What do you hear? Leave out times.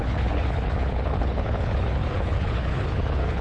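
Helicopter in steady flight heard from inside the cabin with the doors open: the constant low beat of the rotor and engine under a rush of wind through the open doorway.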